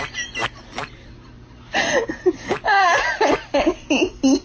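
A person laughing and giggling in short bursts, mixed with a few sharp clicks.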